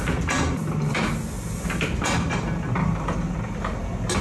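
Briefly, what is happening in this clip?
Chandler & Price-style platen letterpress running under its electric motor.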